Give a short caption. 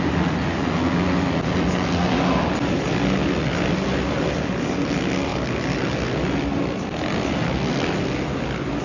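A pack of 450cc four-stroke supercross motorcycles racing round the track, their engines revving up and down over one another in a continuous drone.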